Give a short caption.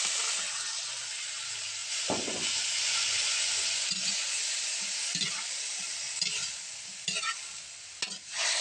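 Sliced bitter melon (ampalaya) hitting hot oil in a wok with frying onion and garlic.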